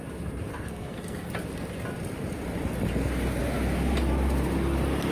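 Riding noise from a moving bicycle: steady rolling noise with small knocks and rattles. A low rumble grows louder from a little past halfway.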